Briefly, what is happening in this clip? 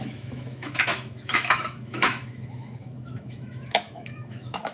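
Kitchenware clattering.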